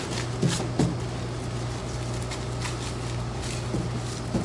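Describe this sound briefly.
Plastic wrap rustling and crinkling in short bursts as a wrapped pork roll is rolled and pulled tight on a stainless steel table.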